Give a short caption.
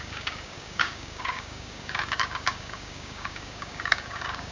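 Small plastic clicks, taps and rattles of Plarail 0 Series Shinkansen toy train cars being handled: irregular clacks as the cars are turned over in the hands and set down on the plastic track.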